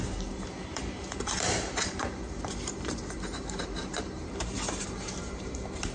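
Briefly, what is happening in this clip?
A few sharp clicks and knocks as a laptop hard drive is put back into the bay of an opened MacBook Pro's case.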